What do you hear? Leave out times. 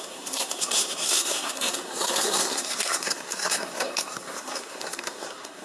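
A horse trotting past on grass.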